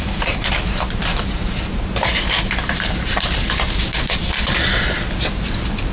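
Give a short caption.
A sheet of paper being handled and creased by hand while folding a paper airplane: irregular crisp crackles and taps.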